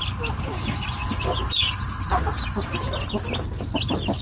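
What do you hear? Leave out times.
Korean native hen and her chicks: the chicks peep in short high chirps throughout while the hen gives a few low clucks.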